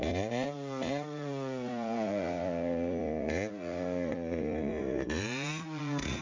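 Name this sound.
motorcycle engine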